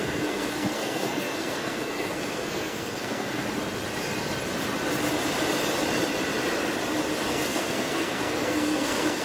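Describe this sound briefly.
CSX freight locomotive's horn sounded as it approaches, in several blasts.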